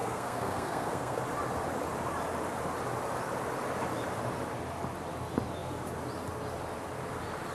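Steady murmur of a river flowing, with insects chirring faintly over it. A single sharp click sounds about five and a half seconds in.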